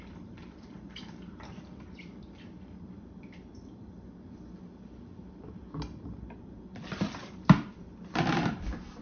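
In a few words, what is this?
water tap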